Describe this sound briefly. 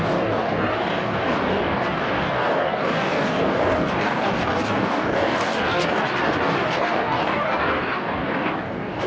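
F-22 Raptor's twin Pratt & Whitney F119 turbofans: loud, steady jet engine noise as the fighter flies its display.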